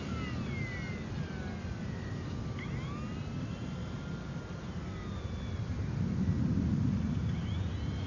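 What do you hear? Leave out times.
Electric motor and propeller of a small E-flite UMX Turbo Timber Evolution RC plane flying on a 3S battery: a thin whine that glides up and down in pitch as it passes and changes throttle, over a steady low rumble.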